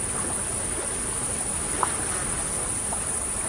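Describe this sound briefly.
A steady, high-pitched insect chorus, crickets and the like, over a soft wash of gently lapping lake water, with a few faint short chirps scattered through.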